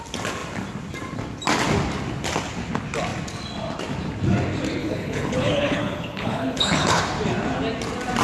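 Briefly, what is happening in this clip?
Badminton rackets striking shuttlecocks.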